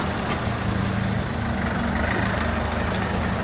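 Car engine idling steadily at low revs.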